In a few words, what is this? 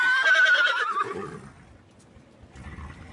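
horse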